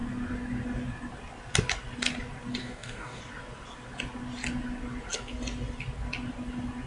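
Soft scattered clicks and crackles of duct tape being handled, unstuck and pressed down, about a dozen sharp ticks with the loudest about one and a half seconds in, over a faint low hum.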